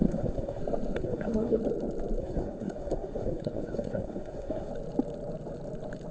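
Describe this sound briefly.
Muffled water sloshing and bubbling around an action camera held underwater.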